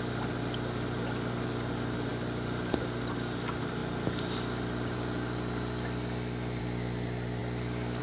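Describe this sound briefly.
Aquarium pump humming steadily with a high-pitched whine, and a few faint clicks.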